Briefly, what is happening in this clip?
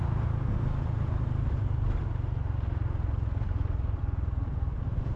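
Motorcycle running steadily on the move, with road and wind noise.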